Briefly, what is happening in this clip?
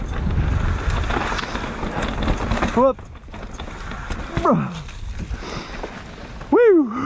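Wind rushing over a helmet- or chest-mounted action camera's microphone as a mountain bike runs fast down a dirt trail, with the tyres' roll and knocks and rattles from the bike over bumps. The rider gives a few short vocal whoops along the way.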